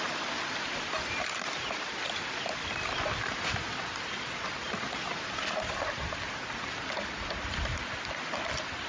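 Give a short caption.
Plastic bottle being handled and fitted onto a thin wooden stick: irregular small clicks and taps of plastic and wood throughout, over a faint steady outdoor background.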